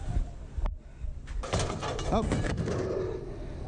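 Junk being handled and loaded into a pickup truck bed: scraping and rustling, a few knocks, and a sharp thud near the end as a wooden panel goes into the bed, over rumble on the microphone.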